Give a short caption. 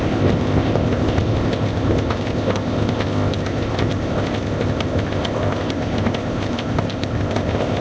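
Long train of OO gauge model brake vans rolling along model railway track: a steady clattering rumble of small wheels on the rails with fine rapid clicking, over a constant low hum.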